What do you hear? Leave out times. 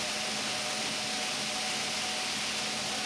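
Corrugated cardboard production line machinery running steadily, a continuous din with several steady hums.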